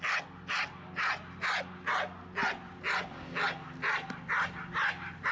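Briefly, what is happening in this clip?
A Belgian Malinois barking hard and steadily at the helper with the bite sleeve during protection work.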